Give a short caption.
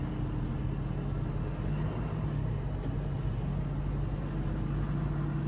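JCB backhoe loader's diesel engine running steadily as the machine is driven, heard from inside the cab as a constant low hum.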